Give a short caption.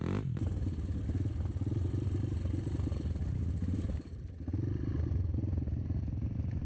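Trail motorcycle engine running as it is ridden off-road.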